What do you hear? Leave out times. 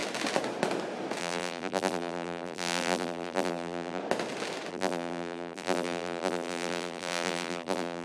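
Many fireworks going off at once: a dense, unbroken run of bangs and crackling.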